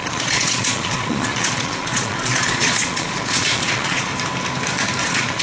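Fingertip presses on a 4x4 membrane keypad: a scattering of light, irregular clicks and taps, some in quick pairs.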